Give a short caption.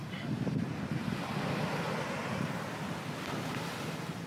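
Small surf waves breaking and washing up a sandy beach, a steady rush of water with wind buffeting the microphone. A few brief sharp clicks cut through.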